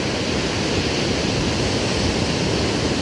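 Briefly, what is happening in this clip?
Ocean surf breaking and washing onto a sandy beach as a steady, even rush with slight swells in loudness.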